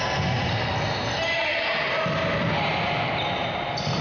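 Reverberant sports-hall noise of an indoor volleyball rally: players' indistinct voices and shouts, sneakers on the wooden court and the ball being played.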